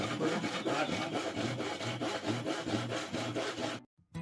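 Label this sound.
hand saw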